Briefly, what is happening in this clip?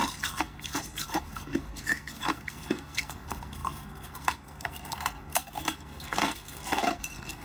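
Thin ice cubes being bitten and chewed.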